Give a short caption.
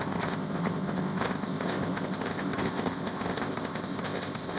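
Vintage rat rod truck engine droning steadily at highway cruising speed, with wind rushing past the open cab.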